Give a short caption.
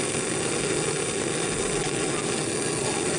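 Bunsen burner flame burning with a steady gas hiss.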